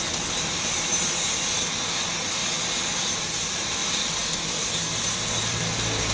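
Coal forge fire hissing steadily under a forced-air blast, with a low hum joining about five seconds in.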